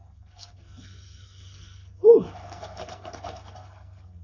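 Plastic straw handled and pushed into a plastic drink cup: a rustle, then a sharp squeak falling in pitch about two seconds in, followed by scraping and rattling of the straw in the cup.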